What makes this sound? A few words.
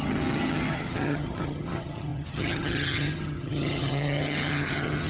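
dirt bike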